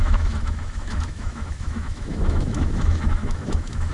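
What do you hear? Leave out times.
Wind buffeting the microphone with the clatter of a mountain bike rolling down a rocky dirt trail: tyres crunching over gravel and stones, and the bike rattling with many small knocks over the bumps.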